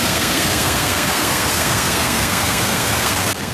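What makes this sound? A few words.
waterfall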